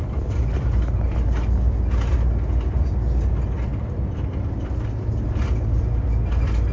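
Inside a moving bus: the steady low rumble of the bus running on the road, with light rattles and clicks from the cabin now and then.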